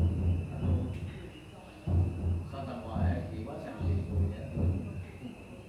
福同宮, 桃米里Puli Township - In the temple square
In the temple square
Zoom H2n MS+XY